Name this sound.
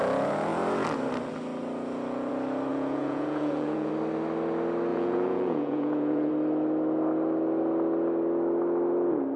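car engine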